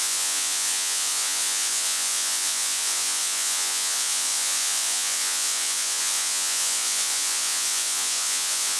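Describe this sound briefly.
Waterfall pouring down a rock face: a loud, steady rush of falling water that never breaks or changes.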